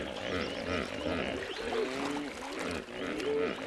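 Chorus of frogs calling over water: many overlapping short croaks that rise and fall in pitch, repeating several times a second, with rapid trilling calls above them.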